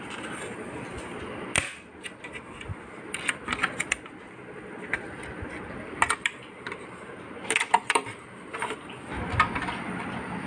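Irregular plastic clicks and taps, some in quick clusters, as a hard white plastic extension table is handled and fitted against a mini sewing machine.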